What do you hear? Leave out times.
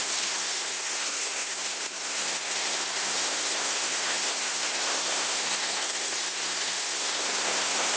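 Small waterfall spilling down a rock face: a steady rush and splash of falling water.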